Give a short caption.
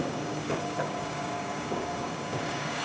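Industrial tape-applying machine running, a steady mechanical hum and rattle.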